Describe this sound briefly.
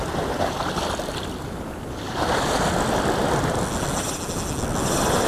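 Small waves washing onto a sandy beach, with wind on the microphone.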